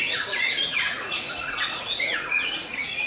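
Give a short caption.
Many caged white-rumped shamas (murai batu) singing over one another: a dense, unbroken mix of quick whistles, trills and chirps.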